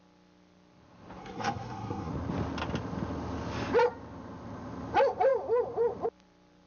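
A rough rustling, rumbling noise with a few sharp clicks, then a single short call and a quick string of short, high-pitched yelps from an animal; the sound cuts off suddenly.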